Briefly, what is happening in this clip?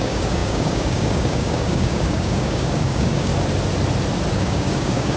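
Heavy rain pouring steadily onto a wet road, an even hiss with no let-up, with a low hum of traffic beneath it.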